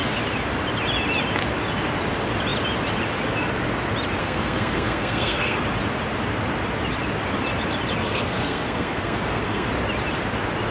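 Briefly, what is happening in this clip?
Steady outdoor ambience, a continuous low rumble, with faint small bird chirps scattered throughout.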